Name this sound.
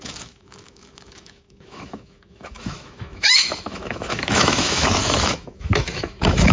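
plastic packaging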